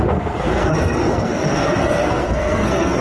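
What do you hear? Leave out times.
Japanese railway level-crossing warning bell ringing in a steady repeated pulse.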